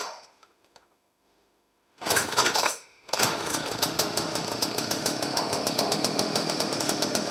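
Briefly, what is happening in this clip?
Homelite Z3300 two-stroke chainsaw being pull-started: a long run of short cranking bursts on the starter cord.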